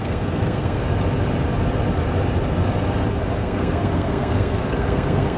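Steady cockpit noise of a Boeing 737 Classic full flight simulator in the climb: simulated engine and airflow noise played loud through the simulator's sound system.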